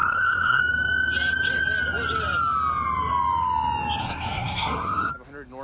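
Emergency vehicle siren in a slow wail. It holds a high pitch, glides slowly down for a few seconds, then sweeps quickly back up, and cuts off about five seconds in.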